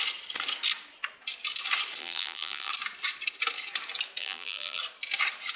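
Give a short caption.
Quick plastic clicks and ticks of DDR3 RAM sticks being handled and pressed into a desktop motherboard's memory slots, the slot latches snapping.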